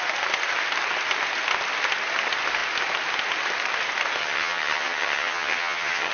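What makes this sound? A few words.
applause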